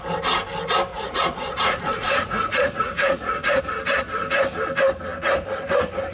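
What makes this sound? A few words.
rasp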